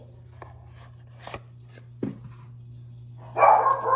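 A Shih Tzu barks a couple of times near the end, loudly, over a steady low hum. A few light taps and clicks come before the barks.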